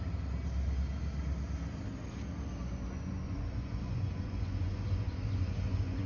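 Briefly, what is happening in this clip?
Freight train hauled by diesel-electric locomotives, C class C509 leading, approaching and drawing alongside.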